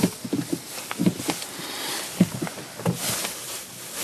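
Short, irregular knocks, clicks and rustling of handling inside a car cabin, with the engine not yet running.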